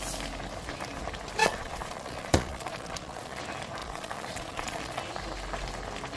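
Pot of collard greens simmering in chicken broth, a steady bubbling. Salt shaken in gives a brief hiss at the start, and two sharp clicks come about one and a half and two seconds in.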